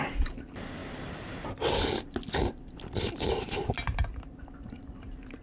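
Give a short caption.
A person eating instant ramen noodles close to the microphone.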